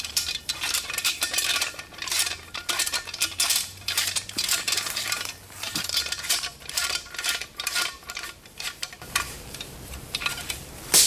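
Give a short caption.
Metal clicks and clinks of a folding entrenching shovel being handled and unfolded.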